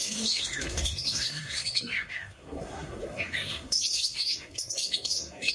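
Many caged small parrots (lovebirds, budgerigars and cockatiels) chattering and squawking at once in a dense, overlapping din of high chirps.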